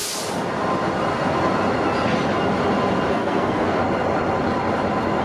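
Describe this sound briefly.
Diesel freight locomotives passing close by, engines running steadily under the continuous rumble and clatter of wheels on rail.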